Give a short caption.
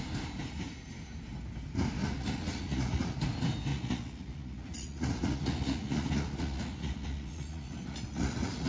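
Freight train rolling past, a heavy low rumble with wheels clacking over the rails.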